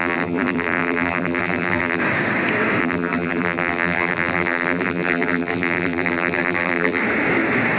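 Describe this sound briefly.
Loaded coal hopper wagons of a long freight train rolling past on the rails: a steady, even rumble of wheels.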